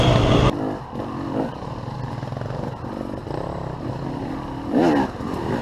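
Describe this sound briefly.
KTM enduro dirt bike engine revving up and down repeatedly while riding a rough trail, with occasional sharp knocks.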